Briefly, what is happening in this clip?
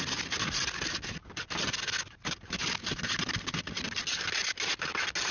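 A brush scrubbing the petrol-tank bay of a car to clear dirt: quiet, irregular scratching strokes with a couple of brief pauses.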